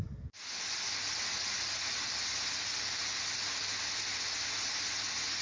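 Potato chips deep-frying in hot oil in a stainless steel pan: a steady, even sizzle that sets in about half a second in, with a faint low hum underneath.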